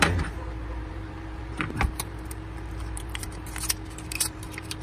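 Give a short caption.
Clicks and knocks of cylindrical lithium-ion cells and their plastic wrappers being handled.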